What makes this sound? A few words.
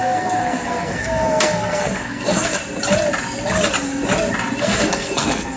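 treadmill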